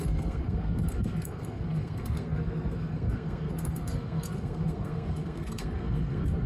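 A cat crunching dry kibble from a metal dish: irregular small crunches and clicks, with a louder knock about a second in, over a steady low hum.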